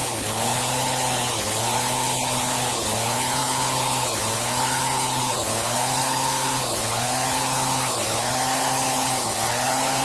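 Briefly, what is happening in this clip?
Large two-stroke chainsaw ripping a pelawi timber beam lengthwise into boards, running near full throttle under load.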